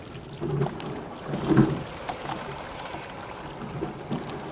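Sculling shell under way at about 17–18 strokes a minute: water running along the hull, with louder swells about one and two seconds in and a few short knocks of the oars working in their oarlocks.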